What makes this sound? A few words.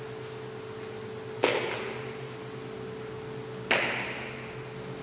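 exercise impacts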